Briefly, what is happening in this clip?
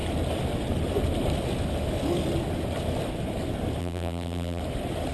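Steady rush of water along a small sailboat's hull as it sails through choppy water, mixed with wind buffeting the microphone.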